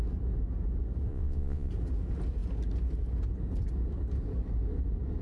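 Steady low rumble of a vehicle's engine and tyres while driving, heard from inside the cabin.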